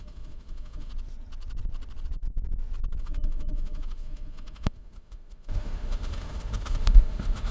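Graphite pencil scratching on sketch paper in quick, short back-and-forth shading strokes, heard close up. The strokes pause briefly about four and a half seconds in, then start again.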